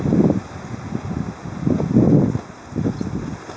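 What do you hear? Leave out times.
Gusts of wind buffeting the microphone in uneven surges.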